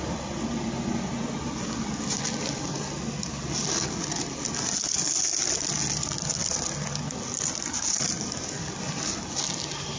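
Steady low outdoor rumble with several short crackling rustles, the loudest about five and a half seconds in.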